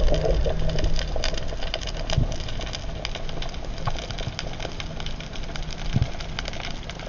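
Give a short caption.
Underwater ambience: a steady crackle of many small, sharp clicks, picked up by a camera underwater over a rocky seabed.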